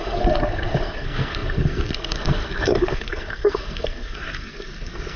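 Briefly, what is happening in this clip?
Underwater sound picked up by a submerged camera.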